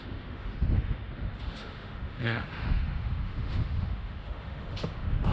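Wind buffeting the microphone, a steady low rumble that swells and dips, with brief faint voices about halfway through and near the end.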